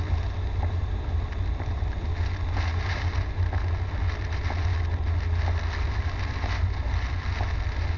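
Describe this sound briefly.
A car driving on a rain-soaked highway, heard from inside the cabin: a steady deep rumble of engine and tyres on the wet road, with the hiss of heavy rain.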